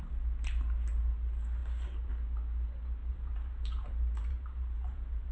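Close-miked eating and chewing of cireng, a chewy fried tapioca fritter filled with shredded chicken. Several sharp mouth clicks come over a steady low hum.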